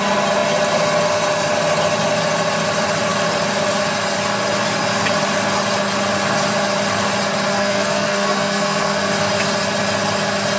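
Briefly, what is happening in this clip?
Kaka 7-inch metal-cutting bandsaw running and cutting through metal: a steady motor hum and blade drone, with a few sharp clicks just after it starts.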